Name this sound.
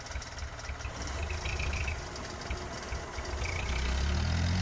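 truck engine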